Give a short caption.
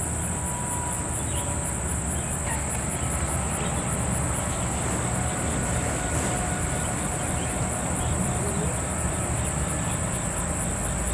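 A steady, high-pitched chorus of summer insects with a fast, even pulse.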